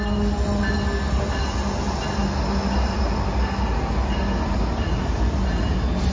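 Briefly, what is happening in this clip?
Freight train noise.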